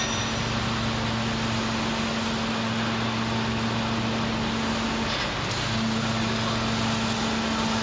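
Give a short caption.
PET preform injection moulding machine running with a 24-cavity mould closed.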